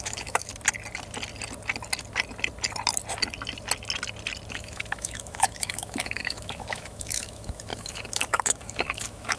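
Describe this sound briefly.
Close-miked chewing of chewy, saucy glass noodles and chicken: wet squelches and rapid mouth clicks.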